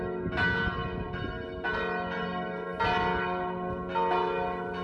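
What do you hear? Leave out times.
Three swinging church bells, tuned G-flat, B-flat and D-flat, ringing together in a full peal.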